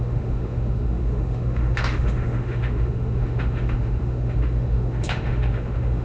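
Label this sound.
kitten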